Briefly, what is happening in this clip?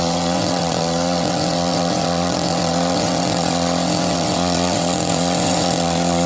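Small engine of a walk-behind paddy power weeder running steadily at an even speed, growing gradually louder as the machine comes closer.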